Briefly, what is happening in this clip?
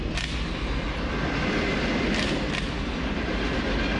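Slow-moving freight train passing close by.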